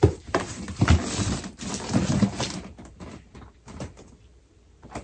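A cardboard gift box being handled: a few sharp knocks in the first second, then scraping and rustling as it is shifted and lifted, going quieter in the second half.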